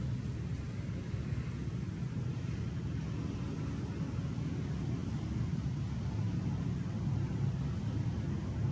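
Steady outdoor background noise: a low rumble under an even hiss, with no distinct calls or knocks.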